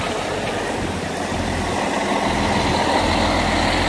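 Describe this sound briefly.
Diesel engine of a loaded semi tractor-trailer running steadily as the truck pulls in and stops.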